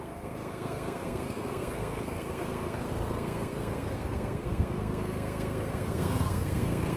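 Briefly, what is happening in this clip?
Steady low rumble of a motorbike engine under way, growing gradually louder.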